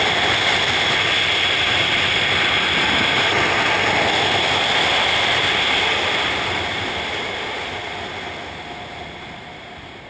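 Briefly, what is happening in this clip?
Wind rushing over a helmet-mounted camera as a skydiver's parachute canopy dives in a swoop.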